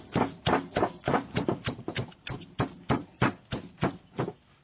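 Wooden pestle pounding a spice paste of dried chilies, shallots, garlic, galangal and lemongrass in a clay mortar: steady, even thuds, about three a second.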